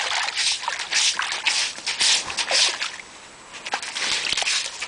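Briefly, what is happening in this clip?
A Curly Coated Retriever digging with a front paw in shallow water and wet sand: quick, irregular splashing strokes.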